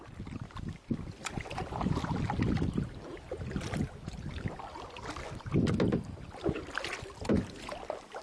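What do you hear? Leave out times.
Kayak paddling: a wooden double-bladed paddle dipping into the river and splashing, with water dripping and swishing between the irregular strokes.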